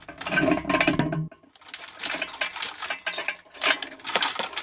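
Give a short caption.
Metal lifting chain clinking and rattling in rapid jingling runs.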